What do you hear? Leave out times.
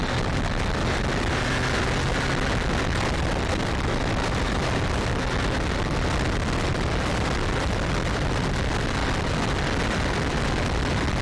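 Loud, steady wind rush over the microphone of a motorcycle riding at speed, with the BMW K1200R Sport's inline-four engine running steadily underneath.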